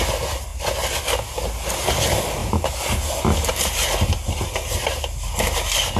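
Sticky lint roller being rolled over fabric pants: faint, irregular crackling and rustling as the adhesive sheet peels off the cloth.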